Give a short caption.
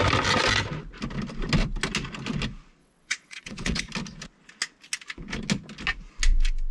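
Plastic clamp-on current sensors (Emporia 50 A) snapping shut around breaker wires, with their cables being handled: a long irregular run of small sharp plastic clicks.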